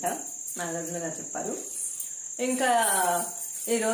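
A woman talking, loudest about three seconds in, over a thin, steady high-pitched whine that never changes.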